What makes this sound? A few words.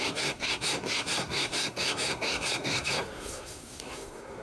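file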